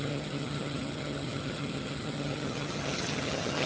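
Piston engine of a WWII propeller fighter plane running steadily in flight, heard from inside the cockpit.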